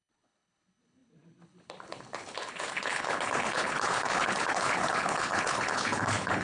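Audience applauding: the clapping starts about one and a half seconds in, swells to a full round of applause and dies away near the end.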